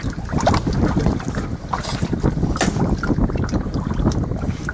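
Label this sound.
wind noise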